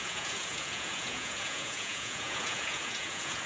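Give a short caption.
Heavy rain pouring steadily onto a paved lane and foliage, a dense even hiss.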